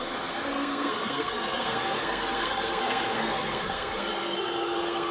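Handheld hair dryer blowing steadily on long hair close by, a constant rush of air with a faint steady motor hum.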